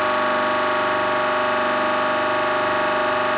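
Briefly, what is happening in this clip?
Pump of a deep sea pressure chamber running with a steady whine while it pressurises the chamber toward 200 bar.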